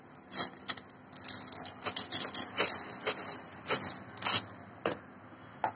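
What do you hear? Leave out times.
Fried chira (crisp flattened rice) poured onto a ceramic plate.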